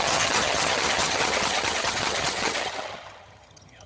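A rapid string of gunshots on an open firing line, about six a second, with a stainless handgun among them. The shooting dies away about three seconds in.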